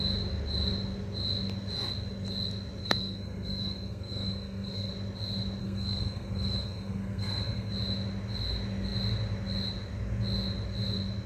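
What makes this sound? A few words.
cricket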